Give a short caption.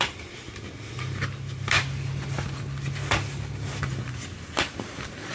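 Plastic Blu-ray cases being picked up, shuffled and set down on a stack: scattered light clicks and taps.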